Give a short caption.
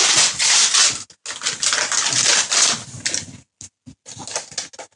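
Gift wrap and tissue paper rustling and crinkling as a present is unwrapped.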